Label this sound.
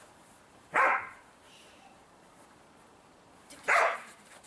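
dog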